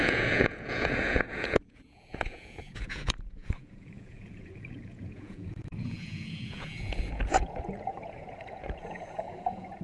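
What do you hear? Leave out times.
Scuba divers breathing underwater through regulators: a steady low water noise, with a few louder rushes of exhaled bubbles.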